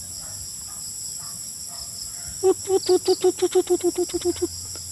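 White-eared brown dove calling: a run of about a dozen low hoots that speed up and fade away, over a steady high-pitched chorus of insects.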